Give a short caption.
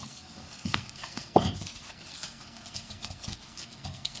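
Scattered light taps, knocks and handling noises, irregular and unrhythmic, over a faint steady low hum.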